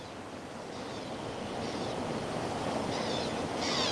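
Ocean surf washing in, a steady rush that slowly swells louder, with several short, wavering high bird calls over it, the clearest in the second half.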